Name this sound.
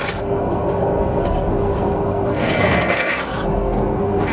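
power tools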